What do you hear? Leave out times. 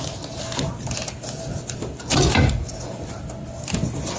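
Knocks and clicks of a roof-rack bracket and its bolts being handled and fitted onto a Jeep hard top.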